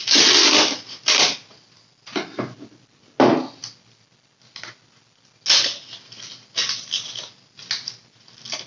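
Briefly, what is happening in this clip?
Food being prepared by hand on a cutting board.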